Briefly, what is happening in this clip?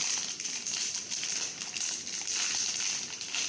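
Foil wrapper of a roll of thermal printer paper crinkling and crackling as it is handled and pulled open.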